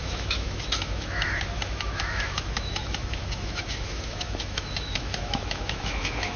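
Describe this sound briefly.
Ceramic bowl clinking and scraping against a steel tub while flour is scooped and poured.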